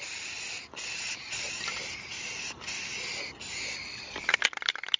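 Aerosol spray paint can spraying onto a car's body panel in about six short bursts of hiss, each cut off by a brief pause. Near the end there is a quick run of rattling clicks.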